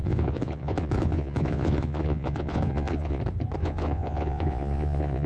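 Aerial fireworks bursting and crackling in rapid succession over a steady low rumble. The cracks are densest in the first half and thin out toward the end.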